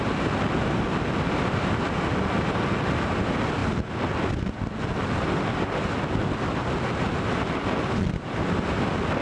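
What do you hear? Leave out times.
Loud steady wind rush on the onboard microphone of an FPV model plane in flight, with a faint steady motor-and-propeller whine under it; the noise dips briefly several times.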